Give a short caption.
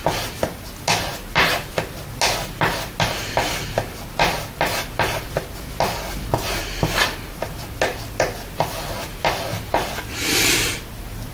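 Palette knife mixing oil paint on a smooth surface.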